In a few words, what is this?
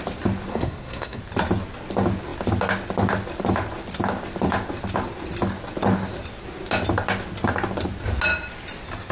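spoon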